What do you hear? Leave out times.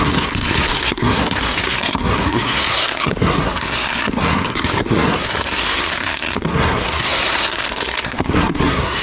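Fireworks display.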